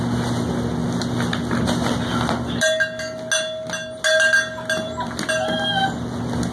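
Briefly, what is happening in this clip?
A young puppy whining.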